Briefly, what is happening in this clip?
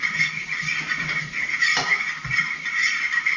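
Butter and garlic sizzling in a frying pan, broken by a few loud clatters of pans and utensils.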